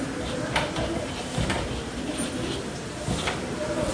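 Marker writing on a whiteboard: strokes with a few light taps and a short high squeak of the felt tip on the board.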